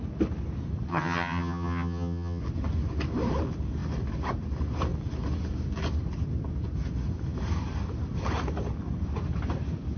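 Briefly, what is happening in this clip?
Backpack being handled: a zipper pulled, with scattered rustles and light knocks of the bag and its contents, over a steady low hum.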